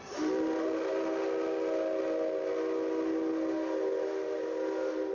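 Whistle of the C57 135 steam locomotive, blown once in a long chord of several tones sounding together. It holds for about five seconds, then dies away.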